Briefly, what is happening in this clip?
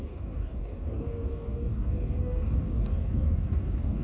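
Boeing 737 MAX 9 heard from the cabin on its takeoff roll.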